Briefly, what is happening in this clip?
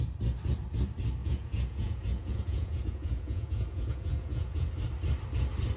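Pickup truck engine running loudly at a steady speed, its exhaust pulses strong and even.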